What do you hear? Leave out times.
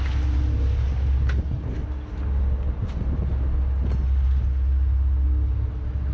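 A fishing boat's inboard diesel engine running, a steady low drone heard from inside the cabin, with a few light clicks and knocks.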